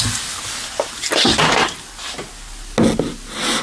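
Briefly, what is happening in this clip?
Costume dresses rustling as they are handled.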